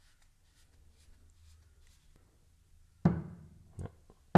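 A steel drill chuck and its tooling being handled on a wooden workbench: faint rubbing and small clicks, then about three sharp knocks in the last second and a half as the metal parts are knocked and set down.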